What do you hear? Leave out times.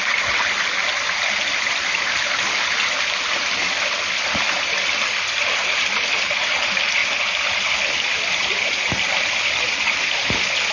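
Small creek running among fallen logs.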